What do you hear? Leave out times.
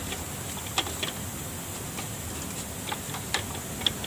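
Light, irregular clicks and knocks of a plastic radiator fan being handled and fitted onto its electric fan motor, about a dozen taps scattered unevenly.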